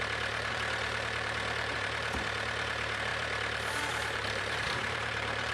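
Small motor of a handmade toy tractor running steadily as it pulls a loaded trolley, an even mechanical hum with a single brief click about two seconds in.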